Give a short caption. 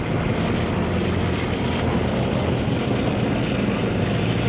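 Engines of several Volkswagen Caddy vans running as they crawl in a convoy over grass.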